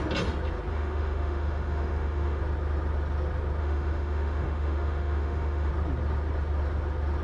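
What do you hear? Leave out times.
Fishing boat's diesel engine running with a steady low drone.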